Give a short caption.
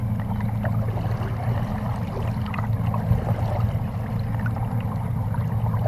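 Choppy water sloshing and lapping against a plastic fishing kayak's hull, over a steady low hum.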